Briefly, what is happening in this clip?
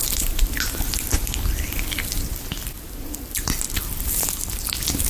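Oiled gloved hands rubbing and massaging close to the microphone: soft wet, sticky squishing with many small clicks.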